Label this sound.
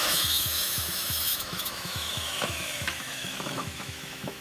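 power saw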